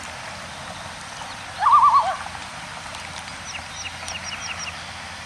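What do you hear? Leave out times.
Birds calling.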